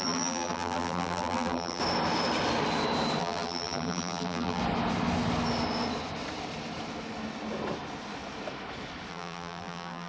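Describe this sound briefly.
Armoured personnel carrier engine and running gear, heard loud and steady from close by as the vehicle moves.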